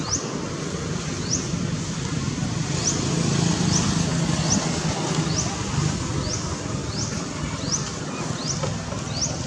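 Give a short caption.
A small bird calling.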